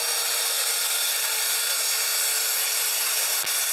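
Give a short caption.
Corded Kobalt circular saw running through a long, steady rip cut along a track guide, slicing off the overhanging ends of wooden planks.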